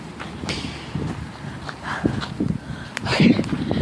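Footsteps through dry grass and rubbing of a handheld phone as the person filming moves backwards, with scattered sharp clicks and a few soft thumps.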